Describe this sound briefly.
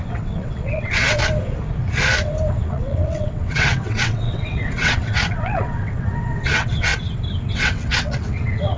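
Vegetables being sliced against a bonti, the upright curved floor blade.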